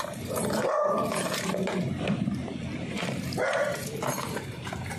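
A dog barks, once about a second in and again past halfway, over small clicks and knocks of a key turning and a plastic motorcycle top box being unlocked and opened.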